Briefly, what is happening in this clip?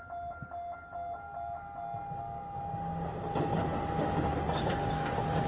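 Diesel passenger train passing at speed.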